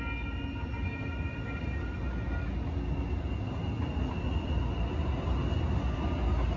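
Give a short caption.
SACRT light rail train rolling through a street grade crossing, its low rumble of wheels and motors growing louder as the cars pass.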